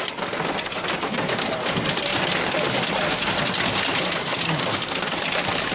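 Hail and rain pelting a moving vehicle, heard from inside the cabin: a dense, continuous patter of quick hits on the roof and windshield as it drives through a thunderstorm's hail shaft.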